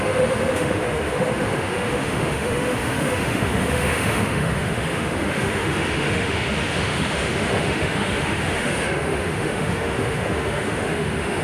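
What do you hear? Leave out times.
Steady rush of wind and road noise on a phone's microphone from a moving two-wheeler.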